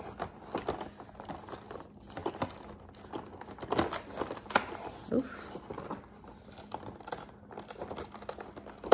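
Cardboard and paper crinkling and tearing in scattered rustles as a cardboard chocolate advent calendar door is opened and the chocolate taken out, with a sharp click shortly before the end.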